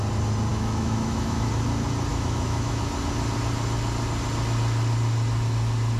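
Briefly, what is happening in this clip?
Wake boat's inboard engine accelerating up to speed.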